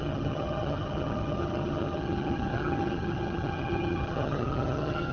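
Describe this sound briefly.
Dubai Metro train pulling away from a station: a steady rumble of wheels and car body, with the traction motors' whine climbing in pitch in several steps as the train gathers speed.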